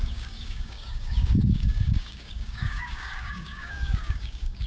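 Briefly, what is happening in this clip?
Chickens clucking and a rooster crowing over many short, high, falling chirps. Several low thumps.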